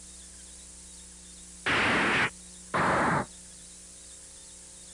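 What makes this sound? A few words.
static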